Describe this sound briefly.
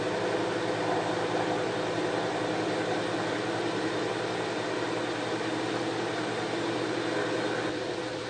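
An HVAC vacuum pump running steadily, evacuating a vacuum chamber as the pressure inside falls well below atmospheric.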